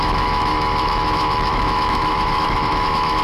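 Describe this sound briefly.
Peugeot Jetforce Compressor scooter's supercharged two-stroke engine running loud and steady at high revs under way, close to the microphone.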